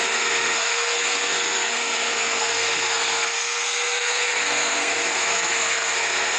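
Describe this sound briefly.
Electric drill mounted upright as a homemade drum sander, running steadily with a constant motor whine while the edge of a cut-out wooden board is sanded against the sandpaper drum.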